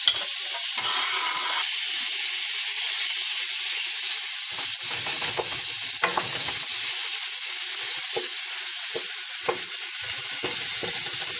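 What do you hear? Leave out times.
Cubed raw pork frying in hot oil with chopped garlic: a steady sizzle that starts suddenly as the meat hits the pan, with a utensil scraping and tapping against the pan as the meat is stirred.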